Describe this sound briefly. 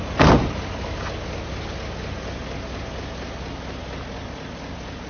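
Isuzu Giga truck's diesel engine idling steadily.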